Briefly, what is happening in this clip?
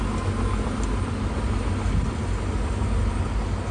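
Heavy diesel earthmoving machinery running steadily under load.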